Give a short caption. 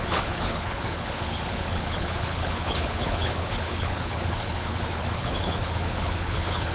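Bus in motion heard from inside the passenger cabin: steady engine drone and tyre and road noise at highway speed.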